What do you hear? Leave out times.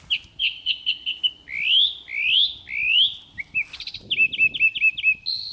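Several songbirds singing and chirping in quick succession: rapid trills, repeated chirps and sharp down-slurred whistles.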